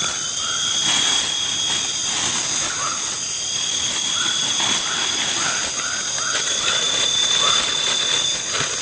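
Dense night chorus of tropical forest insects: several steady high-pitched trills with a fast pulsing chirp above them, and short chirping calls repeating in runs lower down.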